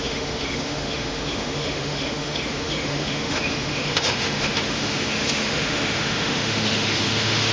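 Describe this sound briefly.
Outdoor ambience over a steady hum.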